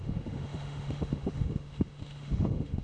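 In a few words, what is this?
wind noise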